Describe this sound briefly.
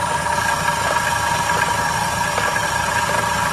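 Home-built mini CNC milling machine running, its spindle motor giving a steady whine while a small end mill cuts into a black workpiece.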